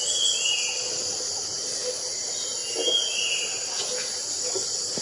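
Steady high-pitched insect chorus, with a few short high chirps repeating every second or two over it.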